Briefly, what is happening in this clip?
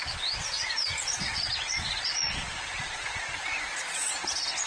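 Outdoor birdsong: many small chirps and trills from several birds, faint and scattered throughout.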